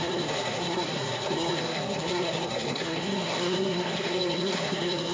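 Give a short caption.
Large engine lathe running with a heavy flanged workpiece turning in the chuck.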